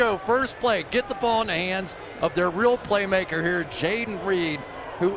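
A man's voice talking excitedly over the play, pitch rising and falling as he exclaims.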